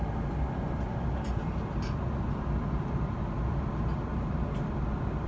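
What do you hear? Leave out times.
Steady cabin noise of a Boeing 777-300ER with GE90-115B engines in flight: a loud, even rumble of engines and airflow, with a few faint light clicks now and then.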